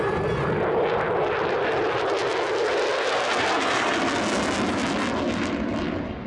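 F-16 fighter jet making a high-speed pass in afterburner: a loud jet noise with a crackle that builds to its peak about three and a half to four and a half seconds in. The crackle fades and the rumble drops in pitch as the jet moves away.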